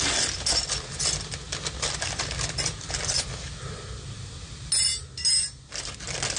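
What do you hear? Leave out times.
Small metal clicks and clinks of new brake pad clips being handled and pressed into a new caliper bracket.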